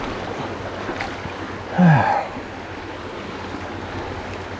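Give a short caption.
Shallow river rushing steadily over a rocky bed.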